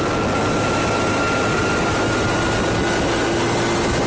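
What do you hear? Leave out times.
Steady rush of wind and road noise from riding a motor scooter, with a faint engine whine underneath that slowly drifts in pitch.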